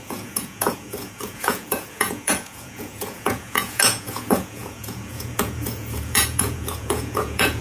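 A spoon stirring dry chili-powder seasoning in a glass bowl, with irregular light clinks and scrapes of the spoon against the glass, two of them louder, about halfway through and later on.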